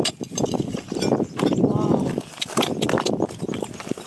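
Digging in rocky ground: a steel digging bar scraping into gravel and loose stones crunching as they are shifted by hand. Several sharp clicks of stone knocking on stone or metal come at about a quarter second in and in a cluster around three seconds.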